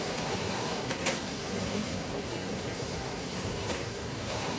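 Many JUKI industrial sewing machines running together, a steady mechanical din broken by a few sharp clicks.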